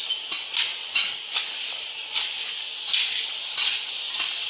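Steady high-pitched hiss, with scattered sharp clicks and ticks and a short falling whistle near the end.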